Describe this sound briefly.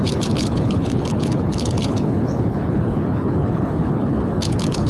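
Steady rush of ocean surf breaking on the beach.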